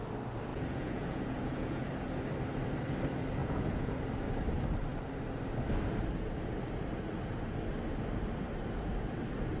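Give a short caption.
Steady road noise of a car driving at expressway speed, heard inside the cabin: a continuous rumble of tyres and engine with a faint hum that shifts pitch a couple of times.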